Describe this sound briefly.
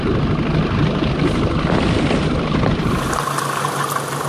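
Boat engine running steadily with a low rumble.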